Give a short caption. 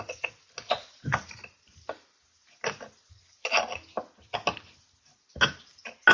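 Stone pestle (ulekan) grinding and pounding chili sambal in a stone mortar (cobek).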